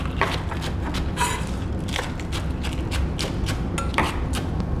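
Kitchen utensils clicking and tapping against a bowl and dishes in irregular light strokes, about three a second, over a steady low hum.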